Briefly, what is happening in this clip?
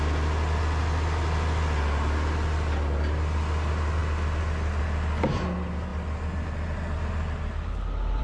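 Tractor engine running steadily as its front-end loader sets round hay bales onto a flatbed trailer.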